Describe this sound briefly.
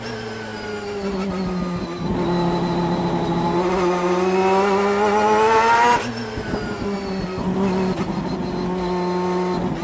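A 600 hp four-rotor Wankel rotary engine in a 1991 Mazda RX-7 GTO race car, heard from inside the cockpit on track.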